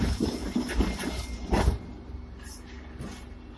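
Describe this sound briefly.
Hong Kong double-deck electric tram running along street track, heard from the front platform.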